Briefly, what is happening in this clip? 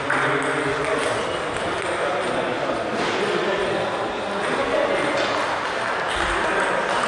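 Table tennis balls clicking off bats and tables in quick, irregular runs of strokes during rallies, with several tables in play.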